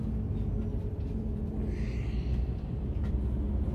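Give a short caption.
Cabin sound of a MAN NG 313 Lion's City articulated city bus under way: a steady low rumble from the engine and running gear that swells and eases as the bus speeds up and slows, with scattered rattles.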